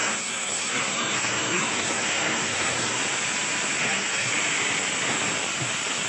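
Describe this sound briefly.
Handheld electric angle grinder running steadily, its disc grinding along the edge of a weathered wooden board to trim it into a lid.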